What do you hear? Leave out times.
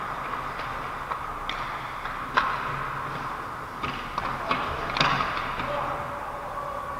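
Ice hockey play in an indoor arena: skates scraping on the ice under a steady haze, cut by a series of sharp clacks of sticks and puck.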